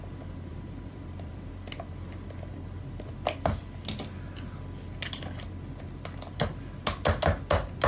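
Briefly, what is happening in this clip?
Sharp clicks and taps of a screwdriver and a metal lock washer against an Uppababy Vista stroller's rear wheel hub as the washer is pressed down over the axle's locking balls to seat it in its groove.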